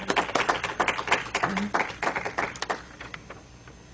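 Small audience applauding with scattered hand claps, which die away about two and a half seconds in.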